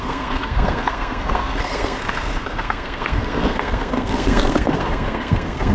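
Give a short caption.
Orbea Wild FS electric mountain bike rolling down rocky, gravelly singletrack: tyres crunching over loose stones and the bike rattling with many small knocks, over wind rumble on the microphone.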